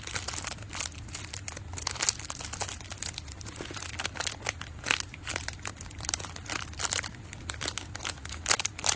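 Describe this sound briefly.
Thin clear plastic packaging bags crinkling as mini foam squishy toys are handled and squeezed inside them, in irregular crackles.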